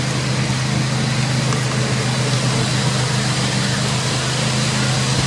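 A steady low mechanical hum of an engine or motor running, unchanging throughout, over a constant hiss.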